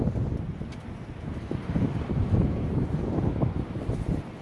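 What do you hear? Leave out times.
Wind buffeting the microphone in uneven gusts, a loud, rumbling low roar that rises and falls.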